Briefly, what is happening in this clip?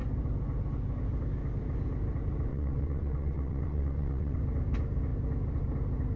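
Scania S 500 truck's diesel engine idling steadily, a low rumble heard from inside the cab.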